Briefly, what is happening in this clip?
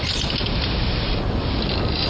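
Battery-powered press tool crimping copper press-fit fittings.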